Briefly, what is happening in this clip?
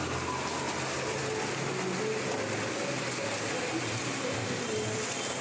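Several car engines running hard as the cars circle the vertical wooden wall of a well-of-death ring: a loud, steady din.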